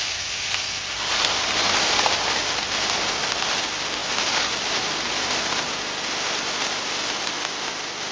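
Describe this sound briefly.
Marinated beef strips and sliced onions sizzling in a hot nonstick frying pan, opening with a few sharp knocks as the meat is scraped in from a bowl with a spatula.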